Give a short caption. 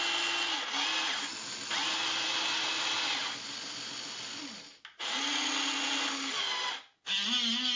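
Battery-powered Amewi ACV730 V3 (Huina 1593) 1:14 RC crawler excavator's motors and gearboxes whining as its functions are run one after another, with its sound module switched off.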